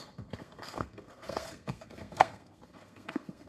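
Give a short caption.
Foil trading-card packs of 2020 Panini Select football crinkling as they are handled and torn open, in uneven clusters of rustling with scattered small taps.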